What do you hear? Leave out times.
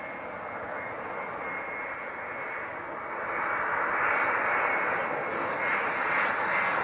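Airbus A321-211's CFM56 turbofan engines on final approach at low thrust.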